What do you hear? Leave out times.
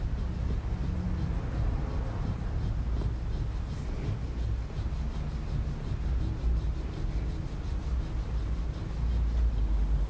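A stainless-steel massage plate rubbing and scraping along the bare skin of the shin and calf in repeated strokes.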